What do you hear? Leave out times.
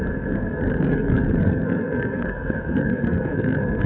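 Steady, loud rush of wind buffeting a camera mounted low on a road racing bicycle, mixed with tyre and road noise from the bike riding at speed in a pack.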